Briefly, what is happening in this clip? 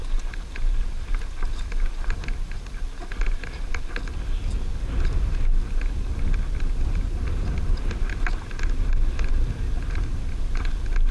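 Wind buffeting a helmet-mounted camera's microphone as a mountain bike rolls over slickrock, with tyre noise and frequent sharp knocks and rattles from the bike over bumps.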